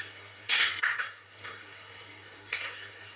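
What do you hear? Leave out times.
A few clinks and knocks of kitchen dishes and utensils.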